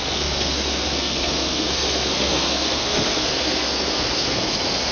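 Heavy rain pouring down steadily. Underneath it runs a low steady rumble of a car engine, which is strongest in the first half.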